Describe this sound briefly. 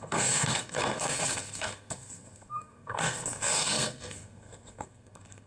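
Paper being cut on a sliding paper trimmer.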